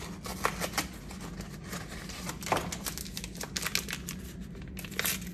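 Box and inner packet of instant chocolate pudding mix being torn open and handled by hand: irregular crinkling, rustling and tearing of paper and packaging.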